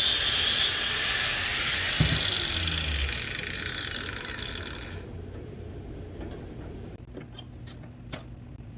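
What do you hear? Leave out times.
A small hand-held power grinder whirring.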